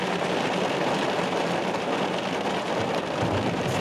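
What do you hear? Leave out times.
Heavy rain beating steadily on a car's roof and windows, heard from inside the car.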